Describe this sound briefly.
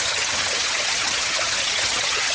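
Sewage splashing and running as it spouts up through the holes of an overflowing sewer manhole lid and flows down a slope.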